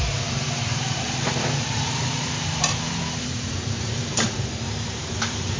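Steady low hum with a few sharp clicks scattered through it; a deeper hum cuts off about half a second in.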